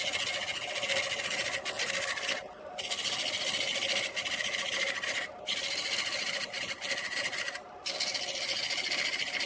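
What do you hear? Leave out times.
Turning tool cutting a large spinning block of wood on a lathe: a steady hiss of shavings peeling off over the lathe's steady hum.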